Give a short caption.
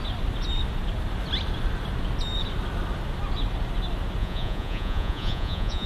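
City street ambience with a steady traffic rumble.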